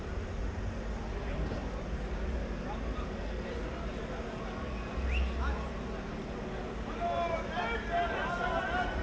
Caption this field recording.
party people and police playing cat & mouse at Zentrum Kreuzberg, the usual small riots at this day. Nothing much happens. (Tascam IXJ2, Primo EM172)